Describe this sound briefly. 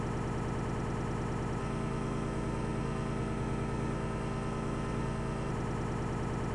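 Bus engine heard from inside the passenger cabin.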